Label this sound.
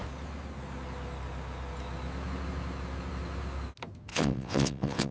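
bulldozer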